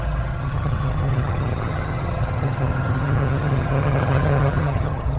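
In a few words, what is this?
motorcycle engine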